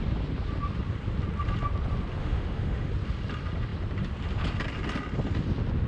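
Wind buffeting the microphone of a camera mounted on a moving bicycle, a steady low rumble from riding along the road.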